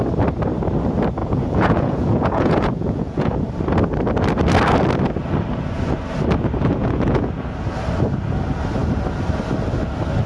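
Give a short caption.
Wind buffeting the microphone on an open ship's deck at sea, a loud steady rush with several stronger gusts, over the sound of the water and the ship under way.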